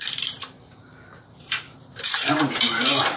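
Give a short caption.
Hand ratchet wrench clicking as it loosens the water pump bolts on a Ford flathead V8 block. A few single clicks come first.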